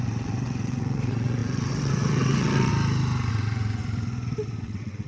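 Motor scooter engine running as it rides slowly past, growing louder about halfway through and then fading as it moves away.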